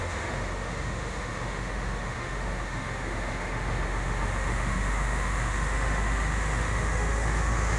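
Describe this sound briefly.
Scania R113 tractor unit's 11-litre straight-six diesel pulling a trailer past and away.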